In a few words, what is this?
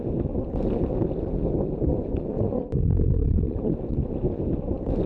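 underwater ambience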